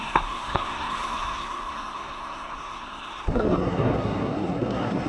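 River water rushing and splashing around a whitewater kayak, with two sharp knocks about half a second apart near the start. About two-thirds of the way through, the water noise suddenly turns fuller and deeper.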